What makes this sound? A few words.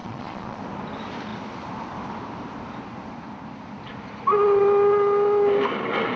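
steam train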